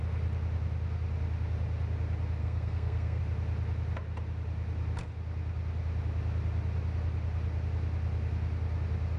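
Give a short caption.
1982 Chevrolet Corvette's 350 V8 with a four-barrel carburetor idling steadily.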